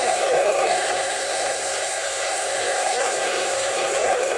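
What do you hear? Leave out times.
Steam locomotive's chime whistle blown long and loud, several notes sounding together over a hiss of steam.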